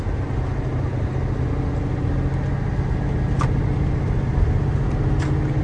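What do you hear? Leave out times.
Box truck's diesel engine and tyre noise heard from inside the cab at highway speed: a steady low drone.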